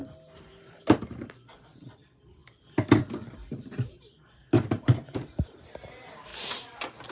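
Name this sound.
phone handling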